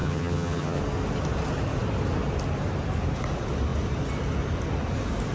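Steady low vehicle rumble, with a faint click about three and a half seconds in.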